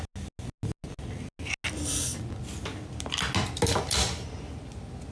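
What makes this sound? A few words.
handling noise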